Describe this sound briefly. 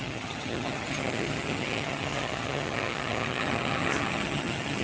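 Sea waves washing onto the shore in a steady, continuous rush, with wind blowing across the microphone.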